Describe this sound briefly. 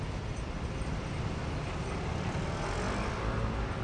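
Steady outdoor traffic noise.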